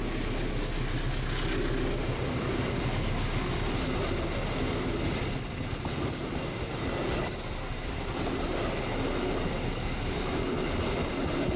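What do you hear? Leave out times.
Passenger train passing close by.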